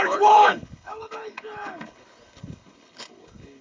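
Men shouting commands in loud, drawn-out calls in the first two seconds, then only faint handling noise.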